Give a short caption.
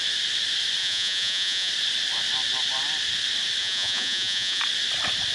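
Steady high-pitched insect chorus, a continuous drone, with scattered short chirps over it.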